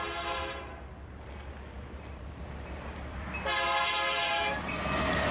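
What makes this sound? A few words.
train horn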